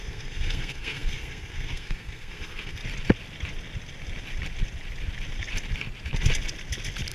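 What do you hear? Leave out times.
Mountain bike riding fast down a rough gravel and rock trail: tyres crunching over the surface, the bike rattling, and knocks over bumps, with wind rumbling on the camera microphone.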